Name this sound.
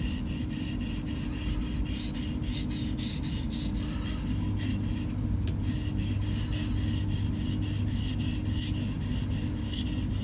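knife sharpening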